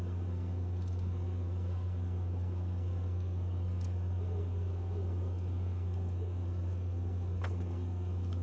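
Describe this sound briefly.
Boat engine running with a steady low drone.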